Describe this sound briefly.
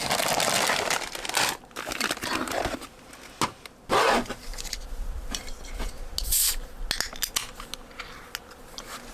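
Rustling of bags and fabric as hands rummage in a fabric storage box.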